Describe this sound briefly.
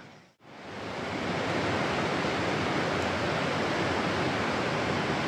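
Steady rush of a mountain stream's flowing water.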